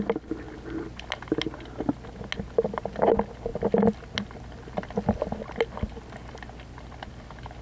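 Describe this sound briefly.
Muffled water sounds picked up underwater through a waterproof camera housing: irregular swishes and surges of water stirred by swimmers' hands and bodies, with scattered sharp clicks.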